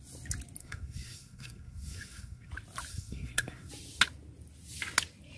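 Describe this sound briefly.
Hand squelching and digging into soft wet mud and shallow water, with irregular wet clicks and drips.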